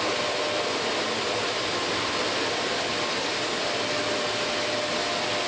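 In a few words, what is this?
vacuum cleaner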